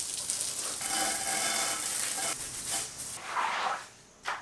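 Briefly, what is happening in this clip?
Garden hose spraying water onto a concrete garage floor: a steady splashing hiss.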